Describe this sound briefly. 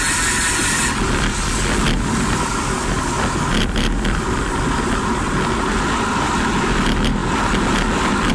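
Steady wind rush on a bike-mounted camera's microphone while riding at about 40–45 km/h, mixed with tyre noise on the road and a few short knocks.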